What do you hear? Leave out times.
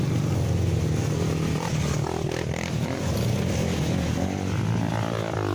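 Trail motorcycle engine running steadily.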